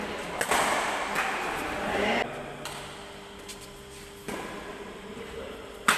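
Badminton rackets hitting a shuttlecock during a doubles rally: sharp cracks a few seconds apart, the loudest near the end, each ringing out in a large hall.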